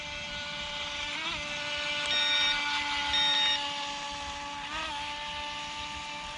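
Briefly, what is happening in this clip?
Small electric RC boat's motor whining steadily at an even pitch, with a few brief blips up in pitch.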